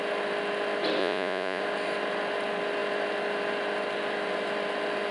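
Induction cooktop humming steadily, a faint electrical hum with a few steady tones, while a spatula stirs potato halwa in a non-stick pan, with a brief soft scrape about half a second in.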